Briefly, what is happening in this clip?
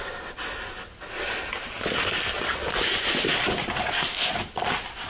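A rubber duck-head mask rustling and rubbing in the hands as it is unrolled and pulled on over the head, with a person's quick, panting breaths.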